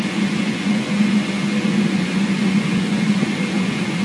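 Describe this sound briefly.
Steady cabin noise of a Boeing 777-300ER taxiing with its GE90-115B engines at idle, an even hum with a faint constant high whine running through it.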